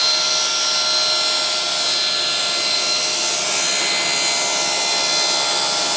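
Table saw running with a steady motor whine while its blade trims the end off a plywood board fed through the cut.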